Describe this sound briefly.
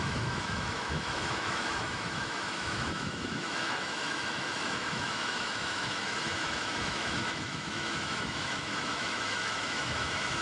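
Steady mechanical noise of a South Western Railway electric multiple unit creeping slowly through a carriage-washing plant, its running gear and the wash machinery together, with a few steady high hums and irregular low rumbles underneath.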